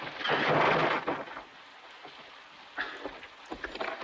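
Film soundtrack of a saloon fistfight: a loud rushing crash in the first second, then a quieter stretch with scattered sharp knocks near the end.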